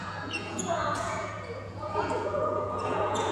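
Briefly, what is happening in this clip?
People talking in an echoing badminton hall, with a few sharp knocks of rackets hitting shuttlecocks scattered through it.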